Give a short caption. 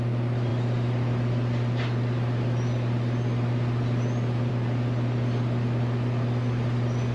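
Steady low machine hum.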